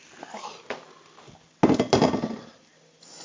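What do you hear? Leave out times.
Beef strips and sliced onions frying quietly in a hot pan, with a wooden spatula clicking and scraping against the pan as they are stirred.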